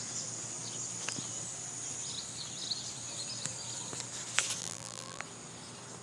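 Steady high-pitched chorus of insects, with a few faint knocks and clicks of handling as the camera is carried.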